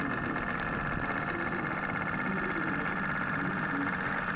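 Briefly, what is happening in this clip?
Toy live-steam engine running steadily, its piston exhaust chuffing rapidly over a steady hiss of steam, with a few sharp clicks.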